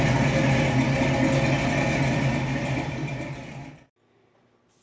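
1968 Ford Mustang's engine, fitted with a Competition Cams camshaft, running steadily just after being fired up. The sound fades and cuts off about four seconds in.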